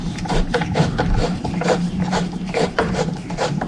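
Light, irregular metallic clicks and scrapes, several a second, as a thin steel tool pushes and works the pad retaining pin into a Brembo front brake caliper.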